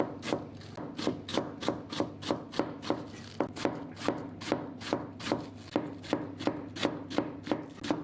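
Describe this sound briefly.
Kitchen knife shredding cabbage on a plastic cutting board.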